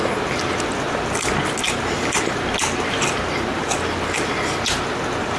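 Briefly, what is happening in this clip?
A man chewing mouthfuls of marinated pork close to the microphone.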